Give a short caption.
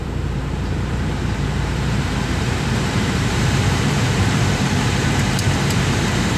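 Toyota Altis idling with the air conditioning running, heard from inside the cabin.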